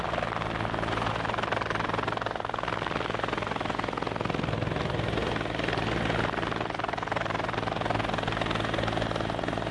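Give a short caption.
Bell 412 helicopter hovering low, rotor and turbine running steadily, while its belly tank is filled through a suction hose from a water pool.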